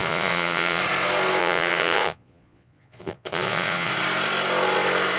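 Cordless drill/driver running at full speed while driving wood screws into a wooden bench frame. It runs in two steady spells of about two seconds each, with short trigger blips before each.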